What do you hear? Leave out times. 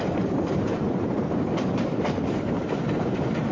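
A steam-hauled passenger train's coaches rolling along the track, wheels clattering steadily over the rail joints.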